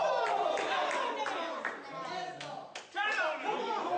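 Excited speaking voices with about five sharp handclaps in the first two seconds.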